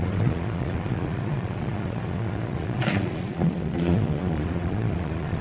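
Cincinnati 12-foot mechanical plate shear idling between cuts, its drive motor and flywheel running with a steady hum. Two brief knocks about a second apart midway.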